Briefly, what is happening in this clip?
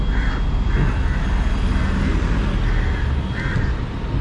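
Low, steady street-traffic rumble from vehicle engines, with crows cawing over it in a long run of short, repeated calls.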